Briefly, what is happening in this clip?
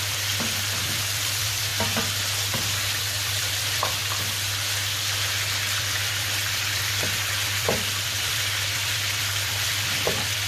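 Pieces of lamb sizzling as they brown in a frying pan. A wooden spoon stirs them and knocks against the pan now and then.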